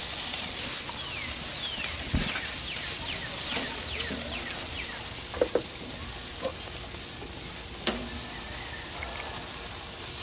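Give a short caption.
Chicken wings sizzling on a charcoal grill, a steady crackling hiss.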